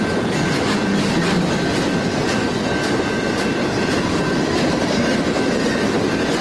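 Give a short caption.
Intermodal freight train's trailer and container cars rolling fast past a grade crossing: a steady rumble with the clatter of wheels over rail joints, while the crossing bell rings.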